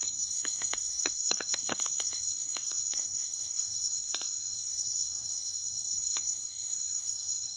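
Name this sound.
insects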